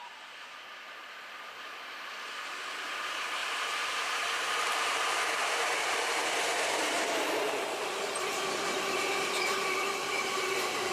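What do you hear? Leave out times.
Electric trains running on an overhead-wire main line. First comes a train approaching and growing louder. After a cut, a freight train of hopper wagons headed by two electric locomotives draws near and passes close.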